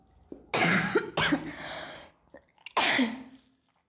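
A woman coughing three times in quick, harsh bursts, the first two close together and the third about a second and a half later.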